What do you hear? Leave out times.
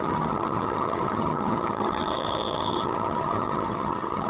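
Scuba diver breathing through a regulator underwater.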